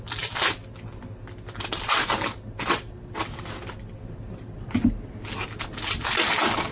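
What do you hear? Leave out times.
Hobby box of 2022 Panini Certified football cards being opened by hand: cardboard and pack wrappers tearing and crinkling in short, irregular bursts, with cards shuffling.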